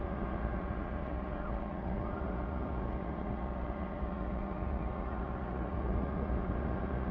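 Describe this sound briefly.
Quad City Challenger II ultralight's engine and propeller running steadily during the take-off climb, heard from inside the cockpit as one even, unchanging drone.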